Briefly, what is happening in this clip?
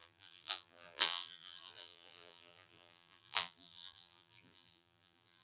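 Two Beyblade Burst spinning tops battling in a plastic stadium.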